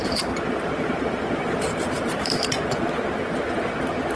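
Knife slicing a tomato on a plate: a few scattered short clicks and taps of the blade against the plate over faint steady background noise.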